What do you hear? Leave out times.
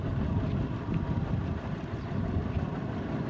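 Single-cylinder diesel engines of Kubota ZT155 power tillers running as several loaded tiller-trailers pass, a dense low engine clatter.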